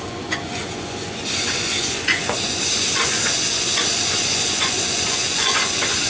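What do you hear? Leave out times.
Thick beef tenderloin steak and sliced onions sizzling on a steel teppanyaki griddle, with scattered clinks and scrapes of a metal spatula and fork on the hot plate.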